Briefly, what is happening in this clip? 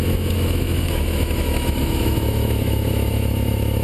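BMW R1200GS Adventure's boxer-twin engine running on the move, its note rising and falling with the throttle, with wind rush on the camera.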